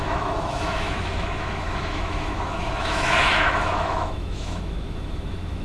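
Can of expanding spray foam hissing as foam is dispensed, in a stream that swells about two and a half seconds in and cuts off suddenly, followed by two short spurts.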